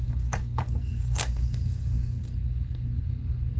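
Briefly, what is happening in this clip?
Hands handling a 2.5-inch laptop hard drive and its black plastic drive bracket: scattered light clicks and rustles.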